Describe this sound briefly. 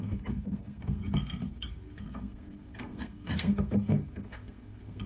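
Irregular small metallic clicks and taps of a bolt being worked by hand into the bakelite plate and aluminium extrusion of a 3018 CNC router kit; the first bolt is going in stiffly. A faint steady low hum runs underneath.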